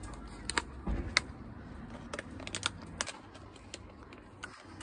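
Scattered light clicks and crackles at irregular intervals, typical of a plastic clamshell food container being handled and opened.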